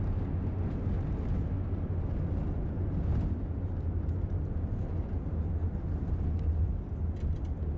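Loud, steady low rumble inside the cabin of an Airbus A380 during its landing rollout with the spoilers raised. The rumble eases a little about six and a half seconds in.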